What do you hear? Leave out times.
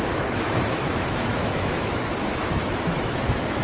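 Ocean surf washing in over a black lava-rock shoreline, a steady rush of water with irregular low buffeting from wind on the microphone.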